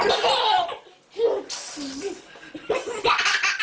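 Young children laughing in bursts, turning into continuous belly laughter in the last second.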